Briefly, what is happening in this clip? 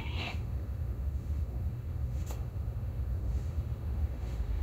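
Domestic tabby cat purring steadily in a low, pulsing rumble.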